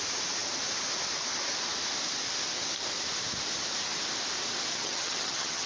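A 70-metre waterfall, its falling water making a steady, even rush of noise.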